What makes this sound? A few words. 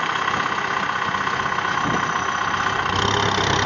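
tractor engine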